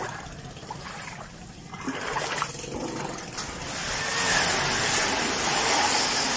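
A steel shovel scraping and turning a heap of wet mortar on a concrete floor, a wet, gritty scraping that grows louder about halfway through.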